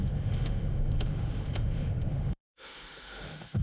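Pickup truck engine and road rumble heard inside the cab as the truck, towing a boat trailer, moves slowly, with a few light clicks; it cuts off abruptly about two and a half seconds in. After that, quieter ambience and a single sharp thump near the end.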